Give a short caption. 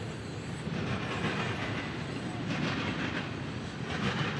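Double-stack intermodal freight train passing.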